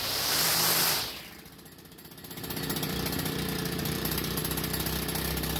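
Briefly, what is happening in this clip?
Stihl FS 91 R string trimmer's small 4-MIX engine running and revving up and down as the nylon cutting line edges grass along a concrete sidewalk. The pitch rises and falls with the throttle, easing off briefly several times. This is a test cut of the freshly re-strung trimmer head.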